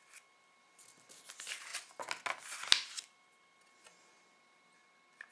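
A sheet of paper being handled and laid over a board: a run of rustles and crinkles starting about half a second in, ending with a sharp tap about two and a half seconds in.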